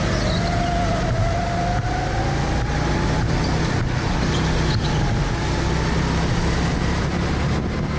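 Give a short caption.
Indoor racing go-kart's engine running hard at speed, heard from on board the kart.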